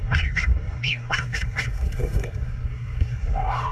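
Domestic goslings peeping: a string of short, high calls, several rising and falling in pitch, a few a second, thinning out in the second half.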